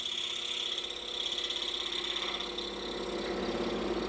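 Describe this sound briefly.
Scroll saw running steadily, its number 7 precision-ground-tooth blade moving up and down and slowly cutting an interior compound cut through a block of wood.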